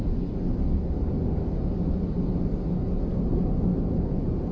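Steady low rumble of road, tyre and engine noise inside a car's cabin while driving fast.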